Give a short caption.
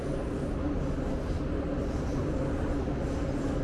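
St. Petersburg metro train running through a tunnel, heard from inside the carriage: a loud, steady rumble of wheels on track with a constant hum over it.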